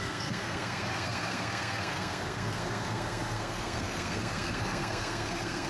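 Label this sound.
jet aircraft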